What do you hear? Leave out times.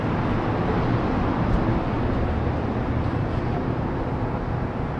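A car on the move.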